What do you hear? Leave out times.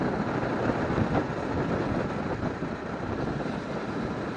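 Motorcycle riding along a street: a steady mix of engine and road noise, holding an even level throughout.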